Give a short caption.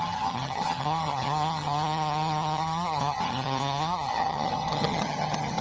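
Stihl MS 381 two-stroke chainsaw cutting through a waru tree trunk at full throttle. The engine pitch keeps sagging as the chain digs into the wood and climbing again as it frees up.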